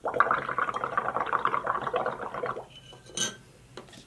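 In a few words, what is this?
bubbling liquid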